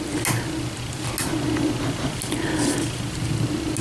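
Small sharp metallic clicks, four of them about a second apart, from a lock pick and tension wrench working the pins of a brass ERA 6-pin euro cylinder while the picker tries to regain a false set.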